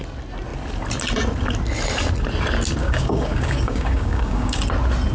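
Close-up eating sounds: chewing and mouth smacking, with fingers mixing rice and pork on steel plates, in a run of small irregular clicks.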